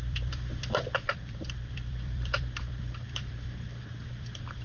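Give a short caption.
Muffled underwater sound through a GoPro in its waterproof housing, with a manatee nosing against the camera.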